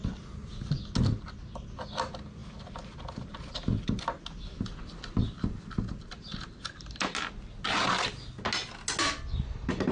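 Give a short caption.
Metal clicks, clinks and knocks of tools and sewing-machine parts being handled during dismantling.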